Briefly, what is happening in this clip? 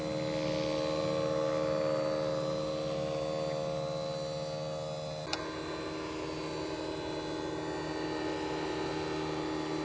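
Microlight trike's engine and propeller running steadily.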